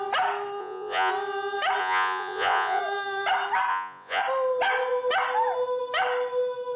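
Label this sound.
dog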